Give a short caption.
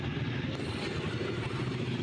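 Small motorbike engine idling steadily close by, with street traffic behind.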